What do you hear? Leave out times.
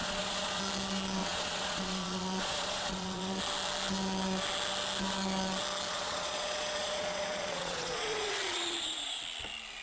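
Angle grinder with a thick disc deburring the cut edge of a hole in aluminium sheet.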